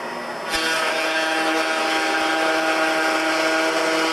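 Table-mounted router running at speed with a steady whine. About two-thirds of a second in, the sound gets louder and fuller as the bit cuts into the plywood drawer piece being fed past it, cutting a groove for a lock-style drawer corner joint.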